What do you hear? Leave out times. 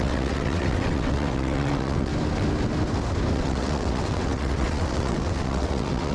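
Motorcycle engine running hard at speed.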